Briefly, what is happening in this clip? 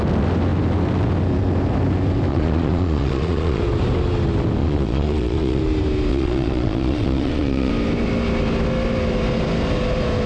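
Aprilia Tuono V4 Factory's V4 engine running hard under racing load.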